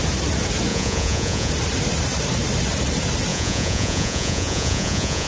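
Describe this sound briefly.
Loud, steady rush of falling water from a waterfall.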